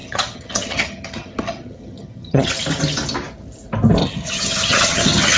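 Kitchen tap running into a sink as raw chicken legs are rinsed under it, with splashing and a few knocks of handling. The water runs full and steady for the last couple of seconds.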